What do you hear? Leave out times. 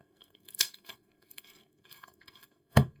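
Homemade glue slime handled by hand.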